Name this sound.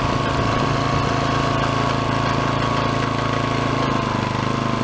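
tiller engine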